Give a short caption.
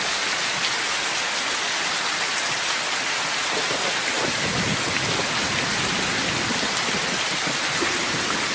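Heavy rain pouring steadily and splashing on wet ground.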